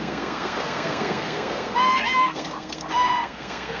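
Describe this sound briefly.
Surf washing.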